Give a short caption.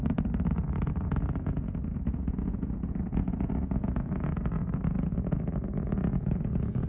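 Falcon 9 first stage's nine Merlin engines heard from the ground during ascent: a steady low rumble with dense crackling running through it.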